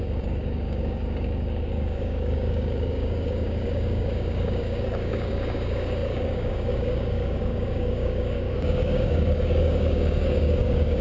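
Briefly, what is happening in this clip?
Motorcycle engine running steadily under way, with a continuous rush of riding noise.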